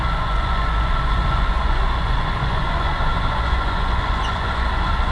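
Fire truck engine running steadily, driving the water pump through its power take-off (PTO). A steady low rumble with no change in level.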